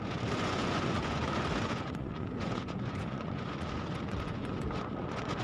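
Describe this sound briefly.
Wind buffeting the microphone over the road and engine noise of a vehicle moving at speed, with a steady high whine underneath.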